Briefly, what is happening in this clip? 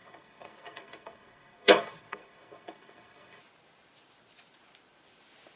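Hands fitting a speaker grill back into an empty Bakelite radio cabinet.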